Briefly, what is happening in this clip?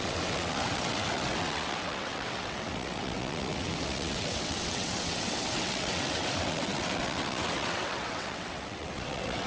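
Sea surf breaking and washing up over a pebble shore.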